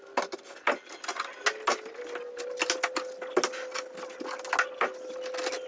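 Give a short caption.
Small toy cars and HO scale model train cars clicking and clattering against each other and the layout as they are picked up, pushed together and set down by hand, with rustling between the knocks.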